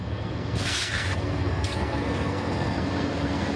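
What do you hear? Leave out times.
Three BNSF GE Dash 9 diesel locomotives sound their multi-chime air horn in the long, long, short, long grade-crossing warning, with the diesel engines rumbling underneath.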